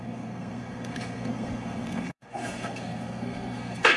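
Steady low background hum in a kitchen, with a single sharp metallic clink about three and a half seconds in as a stainless steel pot lid is handled.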